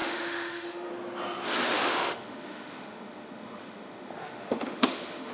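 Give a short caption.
Four bursts of hiss over a faint steady tone.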